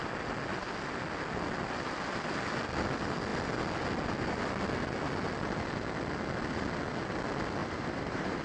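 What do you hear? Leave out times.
Steady rush of air and ducted-fan noise picked up by an onboard camera on a Freewing F-35 70 mm electric-ducted-fan RC jet on its landing approach.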